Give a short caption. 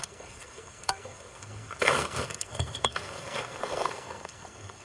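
Steel brick trowel scraping wet mortar and knocking hollow clay bricks into place: scattered clicks and short scrapes.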